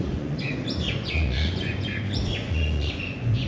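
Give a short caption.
Birds chirping.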